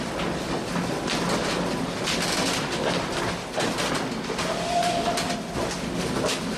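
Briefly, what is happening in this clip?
Heritage railway carriage running along the track: a steady running noise with irregular clanks and rattles.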